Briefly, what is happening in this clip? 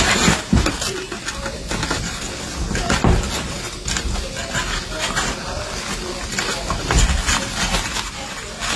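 Wired ribbon and starched cotton fabric rustling and crinkling as a bow's loops are handled and tied together at the center.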